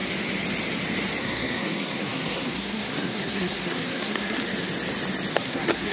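Heavy rain pouring onto wet pavement: a steady, dense hiss, with a few sharp ticks in the second half.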